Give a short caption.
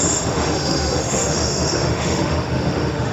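Passenger train running on the rails with a continuous low rumble.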